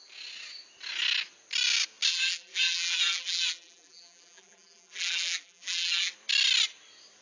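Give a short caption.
Double-collared seedeater (coleiro) singing two fast, high trilled phrases.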